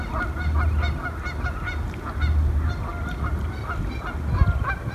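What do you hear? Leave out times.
Waterfowl calling.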